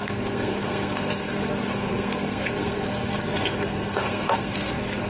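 A few faint clicks and taps from handling a small clear plastic jewelry box and its card packaging, with one sharper click about four and a half seconds in, over a quiet steady room hum.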